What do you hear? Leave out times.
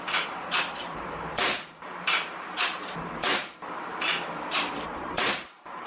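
Weihrauch HW95 break-barrel spring-piston air rifle in 5.5 mm (.22) firing a string of shots: sharp cracks.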